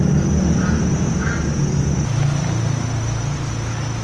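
A low engine-like rumble slowly fading away, with two short high calls about a second in and a steady high whine throughout.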